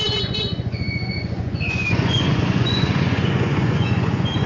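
Motorbike engine running with a low, even rumble, and a loud high-pitched squeal just after the start, followed by many short high squeaks.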